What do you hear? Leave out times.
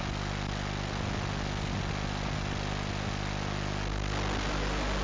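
Loud, steady buzzing hum from a small FPV quadcopter, heard through its onboard audio on the video recording.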